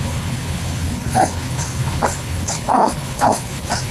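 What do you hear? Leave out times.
Yorkshire terrier puppy giving about five short, soft huffs and snorts while mouthing a hand in play.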